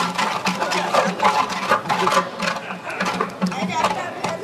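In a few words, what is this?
chatter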